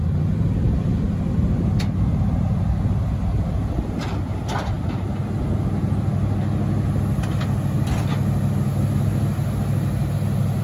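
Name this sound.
truck engine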